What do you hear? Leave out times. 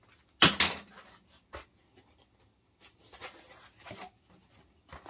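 Cardboard shipping box and foam packing being handled and opened: scattered rustles, clicks and knocks.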